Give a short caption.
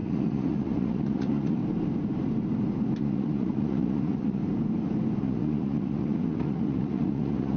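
Cabin noise inside a Boeing 777-300ER taxiing at low speed: a steady low rumble from its GE90 engines at taxi idle and the aircraft rolling along the taxiway, with a few faint clicks.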